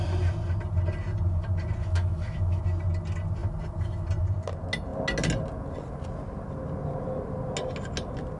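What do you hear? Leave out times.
Steady low machine hum with scattered light metallic clicks and knocks as the brass rod end of the steering linkage is worked onto the rudder's arm.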